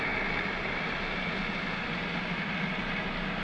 Underwater recording using 2 hydrophones. Vessels of different sizes
Zuid-Holland, Nederland, April 2021